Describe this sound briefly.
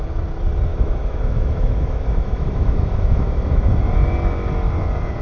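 Yamaha sport motorcycle riding along, with heavy wind buffeting on the microphone over the engine.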